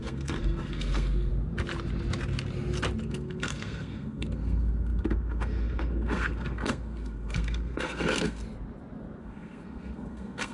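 Handling noises from a small plastic Axial 1/24-scale Ford Bronco RC crawler being turned over in the hands: scattered light clicks and rattles of its chassis, wheels and suspension. There is a sharp click about six and a half seconds in and a brief, louder rustle just after.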